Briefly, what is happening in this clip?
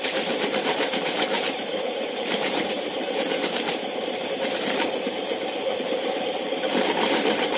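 Small motor-driven corn sheller running with a steady hum while ears of corn are pressed against its spinning disc, the kernels rattling and clattering as they are stripped off and scatter onto the concrete floor, in stretches that come and go.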